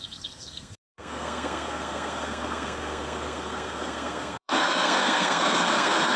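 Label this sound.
creek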